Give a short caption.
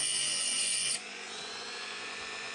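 Dremel rotary tool with a grinding wheel whining as it cuts notches into the curry comb's shank.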